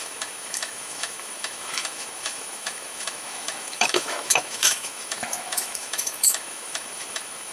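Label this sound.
hand tool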